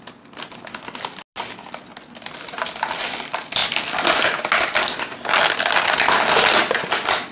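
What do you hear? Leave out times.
Stiff clear plastic blister packaging of a toy pack being handled and pulled apart.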